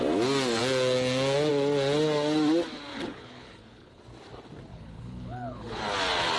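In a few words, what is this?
dirt bike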